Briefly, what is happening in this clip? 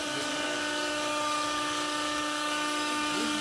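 Hydraulic power unit of a vertical clothing baler running with a steady hum, pitched and even.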